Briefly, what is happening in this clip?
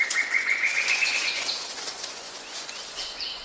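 A bird calling in rapid series of short, evenly repeated chirps.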